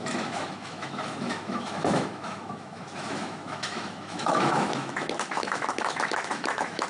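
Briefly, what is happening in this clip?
Ten-pin bowling.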